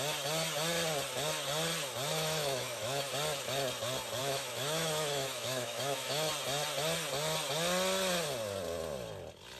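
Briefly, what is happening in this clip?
Gas chainsaw cutting a dead pine trunk, its engine pitch rising and falling under load.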